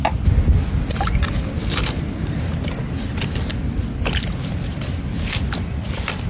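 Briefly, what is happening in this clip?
Small knife peeling raw sweet potatoes by hand: irregular short scraping ticks as strips of skin are cut away, over a steady low rumble.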